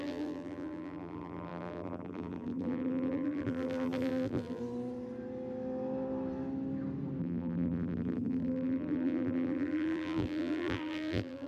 Stapleton Ln, Leicester, UK - British Superbikes 2004 ... Qualifying ...
British Superbikes 2004 ... Qualifying ... part one ... Edwina's ... one point stereo mic to minidisk ...